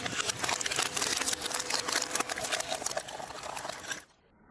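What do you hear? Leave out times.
Twin-shaft metal shredder running, its blades crunching through material with a dense, loud crackle of many small clicks.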